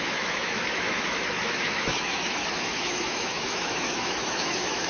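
Fast-flowing floodwater rushing and churning through a street in a steady torrent, with heavy rain falling.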